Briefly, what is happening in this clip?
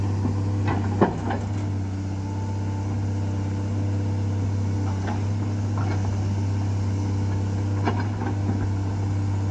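JCB 210 tracked excavator's diesel engine running steadily under work, with a hydraulic whine that rises and fades as it moves, and scattered clanks and knocks.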